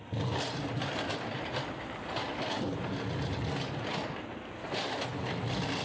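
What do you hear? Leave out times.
Backhoe loader's diesel engine running steadily.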